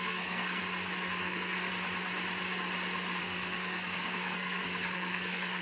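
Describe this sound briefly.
Countertop blender motor running steadily at one speed with a constant hum, emulsifying an egg-based Caesar dressing while olive oil is drizzled in through the lid.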